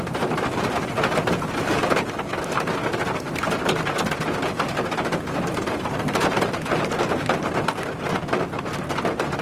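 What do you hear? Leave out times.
Steady heavy rain: a dense, even hiss of drops pattering on a surface.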